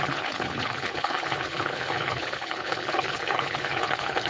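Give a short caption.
Tomato gravy boiling vigorously in a pan with raw black-gram dumplings poaching in it: a steady bubbling crackle.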